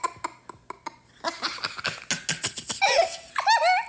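A young child laughing: a run of short breathy bursts, then high-pitched giggles about three seconds in.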